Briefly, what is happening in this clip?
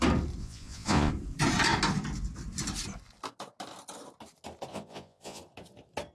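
Wire racks being slid into the rails of an upright metal smoker: a few sharp metal knocks.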